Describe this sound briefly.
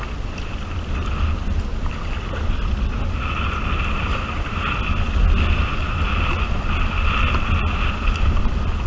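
River water rushing and splashing around a kayak running down a shallow gravel riffle, over a steady low rumble of water and wind on the microphone.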